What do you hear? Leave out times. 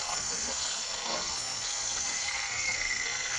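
Steady high chirring of insects like crickets.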